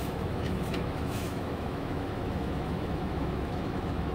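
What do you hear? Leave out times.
Steady low hum of background noise.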